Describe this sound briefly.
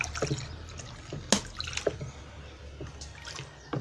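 Water in a large plastic basin sloshing and dripping as a wooden stick stirs it.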